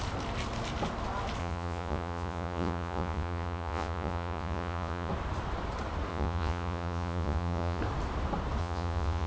berlin, schwarzer kanal, inside the tent - berlin, schwarzer kanal, inside the tent
ambient people, tent, rain, construction